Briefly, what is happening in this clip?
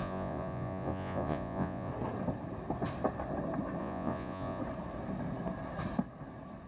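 Steam-hauled train heard from inside a carriage: a loud, steady rumble and hiss, with wheels clicking over the rail joints.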